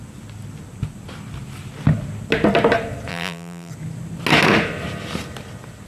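Craft materials handled on a tabletop: a sharp knock, a short spell of rustling and clicking, then the loudest sound, a clatter with a brief metallic ring, as a pair of steel scissors is put down on the table.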